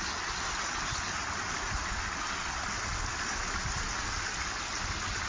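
A shallow, stony stream running over rocks and pebbles: a steady, even rush of flowing water.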